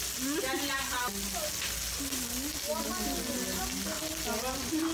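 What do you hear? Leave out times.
Pork belly sizzling steadily on a tabletop grill pan, under people's chatter.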